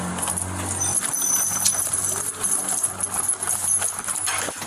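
Footsteps and knocks as people walk briskly through a building's doorway, picked up by a police body camera's microphone. A low rumble fades out about a second in.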